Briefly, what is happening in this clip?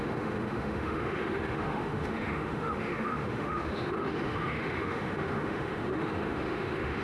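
Distant shipyard and harbour noise.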